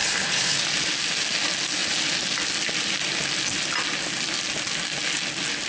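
Bread slices toasting in vegan butter in a hot nonstick frying pan, a steady sizzle, with a few light clicks about midway.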